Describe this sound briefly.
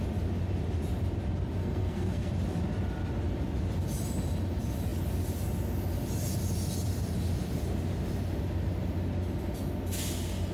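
Amtrak California diesel locomotive standing with its engine running, a steady low drone, close by. Brief high-pitched squeals of train wheels and metal come and go over it.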